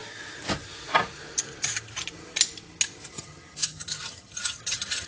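Small copper plumbing fittings and an isolating valve being handled, giving irregular light clicks and clinks of metal, over a faint steady low hum.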